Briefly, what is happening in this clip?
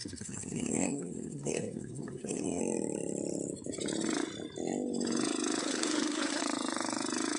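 Dirt bike engine heard close up from its own handlebars, running at low revs with a pulsing hum.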